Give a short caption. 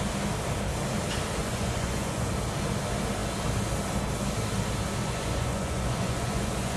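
Automatic spray-painting line running: a steady hiss of the two reciprocator-mounted spray guns atomising paint, over a constant low hum of the booth's machinery.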